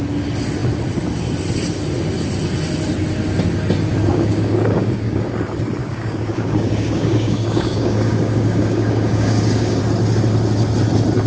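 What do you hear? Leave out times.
Passenger train running along the track, heard from a coach window: a steady rumble of wheels on rails.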